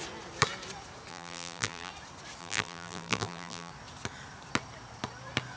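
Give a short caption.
A basketball bouncing on an outdoor hard court: repeated, irregularly spaced bounces of dribbling and loose balls, with voices in the background.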